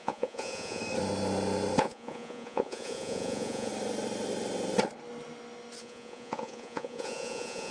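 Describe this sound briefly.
Cordless drill boring pilot holes through a 3/4-inch square aluminum tube.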